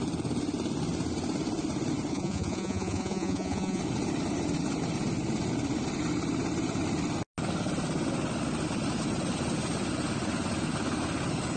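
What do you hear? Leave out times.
Black Hawk helicopters running on the ground with main rotors turning: a steady, loud drone of rotors and turboshaft engines.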